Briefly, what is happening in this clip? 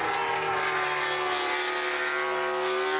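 Honda RC213V MotoGP bike's V4 engine running on track.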